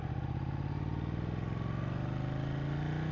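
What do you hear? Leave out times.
Ducati Panigale's twin-cylinder engine under way.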